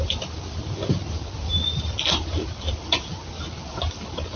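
Banana-leaf wrapping being unfolded by hand: a few faint, scattered crackles of the leaf, the sharpest one a little over two seconds in.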